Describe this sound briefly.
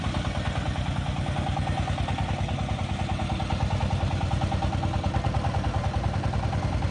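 Công nông farm truck's single-cylinder diesel engine running steadily, with a rapid even chugging beat, as the truck pulls away.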